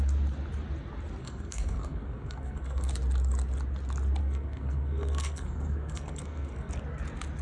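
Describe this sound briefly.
Keeshond puppy chewing a crispy fried chicken foot, with irregular sharp crunches of the crisp skin and small bones between its teeth.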